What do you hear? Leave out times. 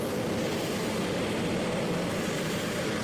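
Turbine engines of a jet-modified pulling tractor running with a loud, steady jet roar.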